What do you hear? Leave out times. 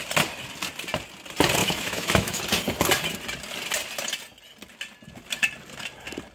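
Steel plate armour clanking and rattling as two armoured fighters spar.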